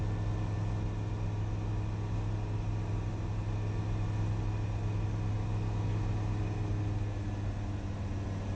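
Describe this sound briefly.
Light aircraft's engine and propeller droning steadily, heard from inside the cockpit in flight.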